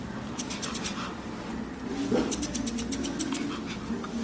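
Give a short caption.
Grooming scissors snipping through a dog's fur in short, quick runs of faint snips.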